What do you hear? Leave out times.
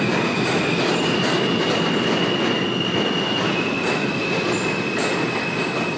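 New York City subway train of R160B cars pulling into the platform: a loud rumble with a steady high-pitched wheel squeal and many short rail clicks, easing off as it slows.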